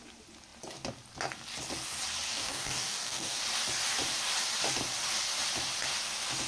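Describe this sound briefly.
Vegetables and sauces frying in a metal kadai and stirred with a spatula.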